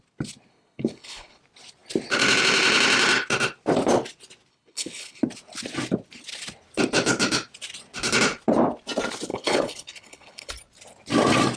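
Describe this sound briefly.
Hand-tool work on metal parts.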